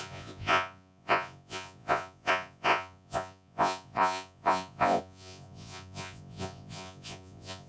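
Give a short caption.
Large kitchen knife chopping tomatoes on a wooden cutting board.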